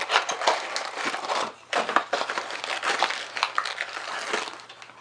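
Small plastic poly bags and cardboard blind-box packaging crinkling and rustling as two mystery pin blind packs are opened by hand, with scattered small clicks.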